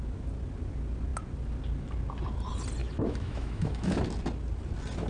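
Soft, scattered dinner-table sounds, a few small knocks and clicks, over a steady low hum.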